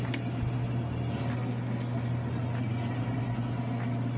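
Boat engine running with a steady low hum, with a few faint clicks over it.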